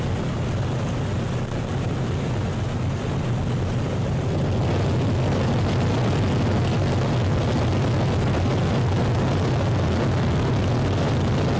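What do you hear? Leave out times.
Boeing B-29 Superfortress's four Wright R-3350 radial piston engines running at taxi power, a steady deep drone.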